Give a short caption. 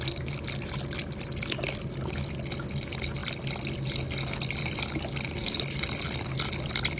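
Tap water running into a stainless steel bowl of soaking bread pieces, a steady splashing patter.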